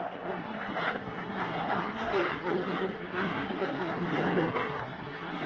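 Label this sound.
jet aircraft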